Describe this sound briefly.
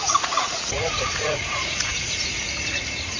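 A turkey gobbling.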